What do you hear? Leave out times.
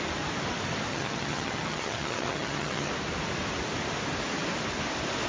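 Rushing whitewater of the Parvati River, a mountain river in spate tumbling over boulders, as a steady dense rush.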